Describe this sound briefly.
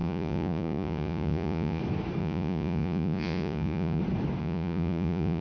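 Seoul Line 1 electric commuter train heard from inside a passenger car.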